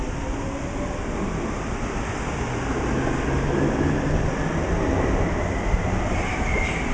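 Munich U-Bahn train pulling out of the station: the traction motors whine in several tones that rise in pitch as it gathers speed, over a steady rumble of wheels on rail that grows louder. A brief high squeal near the end.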